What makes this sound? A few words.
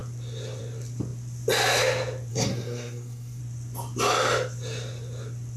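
breathing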